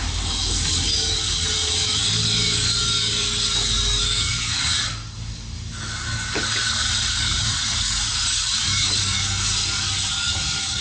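Steady mechanical rasping noise in two long stretches, broken by a short pause about five and a half seconds in and stopping again just before the end, over a constant low hum.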